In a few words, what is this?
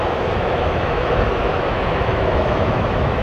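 jet engine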